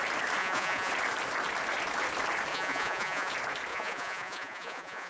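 Audience applauding steadily, the clapping tapering off near the end.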